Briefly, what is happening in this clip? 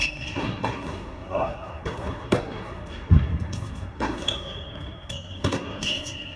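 Tennis rallies on an indoor hard court: repeated sharp racket strikes and ball bounces echoing around a large hall, with short high squeaks from the players' shoes between the hits.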